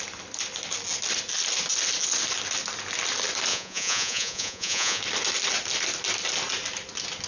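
Candy wrapper crinkling and crackling in irregular handfuls as it is unwrapped by hand, quieting briefly near the end.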